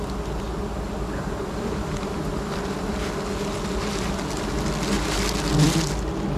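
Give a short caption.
A swarm of honeybees buzzing in a steady, dense hum, stirred up as their wild comb is cut for honey.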